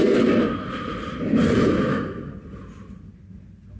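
A man's two heavy sighs: a long breath out just after the start, then a second one about a second in.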